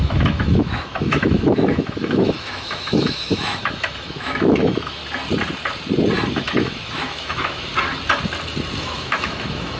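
A ratchet wrench clicking and metal tool knocks on a diesel engine, coming in irregular bursts with sharp clicks, as the crankshaft is turned over by hand.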